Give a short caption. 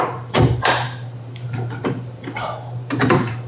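Hinged taillight of a 1955 Cadillac, which hides the fuel filler, knocking and clicking as it is pushed down and latched.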